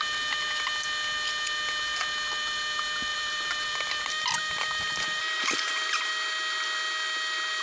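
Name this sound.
frame parts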